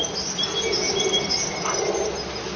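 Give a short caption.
Birds chirping and singing in woodland, one repeating a short phrase of four or five high notes several times, over faint outdoor ambience.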